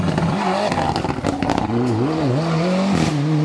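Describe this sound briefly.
Ford Escort RS Cosworth Group A rally car's turbocharged four-cylinder engine at full throttle over several passes, its pitch repeatedly climbing and dropping through gear changes. Sharp exhaust pops crack out between the shifts.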